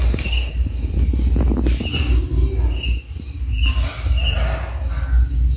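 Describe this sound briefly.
Background ambience: a steady low rumble, faint voices and short high chirps that often come in pairs.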